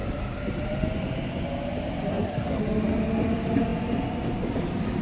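Double-deck electric suburban train moving along the platform, its traction motors whining in a slowly rising pitch as it gathers speed, over a steady rumble of wheels on rail.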